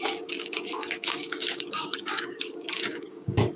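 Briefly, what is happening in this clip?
Plastic packet of a block of feta cheese torn open and crinkled by hand, a quick run of crackles and rustles.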